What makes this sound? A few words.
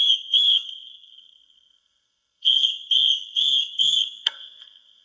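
whistle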